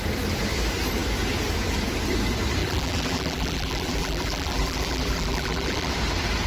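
Steady city street traffic noise: an even low rumble with a hiss over it, no single vehicle standing out.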